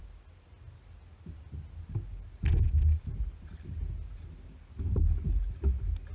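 Rowing boat worked with a single oar in the Venetian style: two heavy strokes about two and a half seconds apart, each a low thump with a splash or knock, over a low rumble.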